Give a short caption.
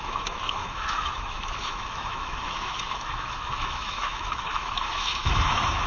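River water rushing and splashing around a kayak.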